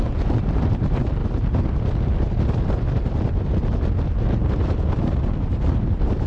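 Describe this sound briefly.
Steady rush of wind buffeting the microphone in the open cockpit of a de Havilland Tiger Moth biplane in flight. The noise is loud and even, heaviest in the low end.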